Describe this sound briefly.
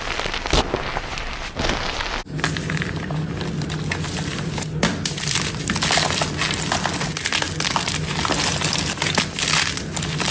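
Hands crumbling and crushing gym chalk: dense crunching and crackling of dyed chalk pieces and powder breaking apart, with sharp snaps here and there.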